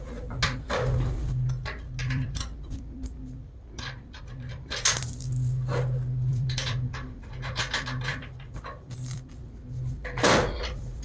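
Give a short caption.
Metal bracket plates and bolts clinking and clanking against a metal cargo-rack frame as they are fitted by hand.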